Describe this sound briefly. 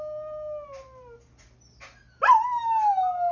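A one-year-old mixed-breed dog howling, about seven long howls in a row.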